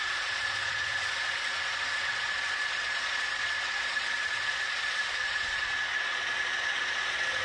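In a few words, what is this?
angle grinder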